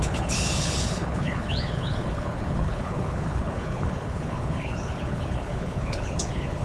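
Outdoor background with a steady low rumble and a few short, rising bird chirps about one and a half seconds in, after a brief rustle just under half a second in.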